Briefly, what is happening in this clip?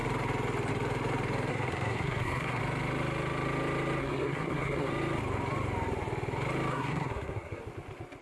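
Motorcycle engine running, its pitch rising and falling.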